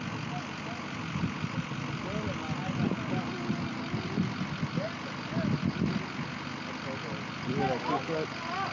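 Ford F-250's diesel engine idling steadily.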